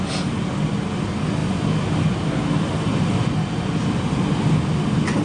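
Airport people-mover train running with a steady low hum. There is a light click about a third of a second in and another near the end.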